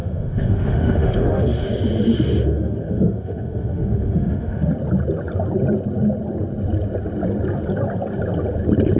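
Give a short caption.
Scuba regulator breathing recorded underwater.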